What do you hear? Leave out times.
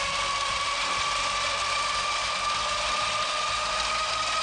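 Motorised treadmill running with battery-powered Duplo toy trains on its belt: a steady mechanical whine that slowly rises in pitch.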